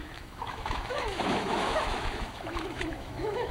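A child jumping into a swimming pool: a big splash about half a second in, then voices as the water settles.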